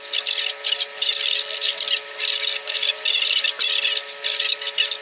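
Bristles of a small paintbrush scratching against a stone in quick, short, irregular strokes: a dry, scratchy hiss that starts and stops several times a second.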